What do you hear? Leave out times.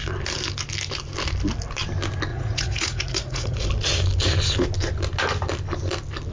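Close-miked eating by hand: a person biting, tearing and chewing pieces of fried fish, with irregular sharp crunches, clicks and mouth smacks.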